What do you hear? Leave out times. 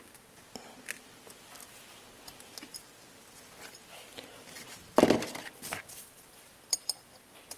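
Small metal parts of a wood boiler's air damper and stepper motor clicking, knocking and rattling as they are handled and fitted together by hand on a workbench. The knocks come on and off.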